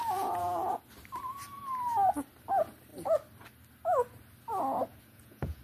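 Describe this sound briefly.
Young puppies whimpering and squealing: many short, high cries that rise and fall, repeated one after another.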